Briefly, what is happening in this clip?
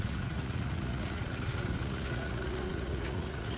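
Steady low rumble of road vehicles and engines, with a few small clicks of the phone being handled.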